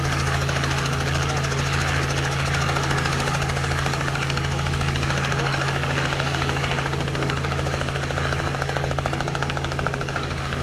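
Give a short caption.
Robinson R44 helicopter lifting off and flying low past.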